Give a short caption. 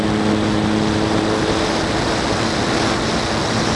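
Motor and propeller of a Calypso RC model plane running steadily in flight, heard from the plane's own onboard camera, with wind rushing over the microphone. The drone's pitch shifts slightly now and then, and a thin high whine rises and falls above it.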